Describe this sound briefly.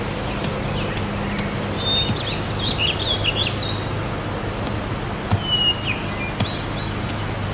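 Birds chirping now and then in short high calls over steady background noise and a low hum.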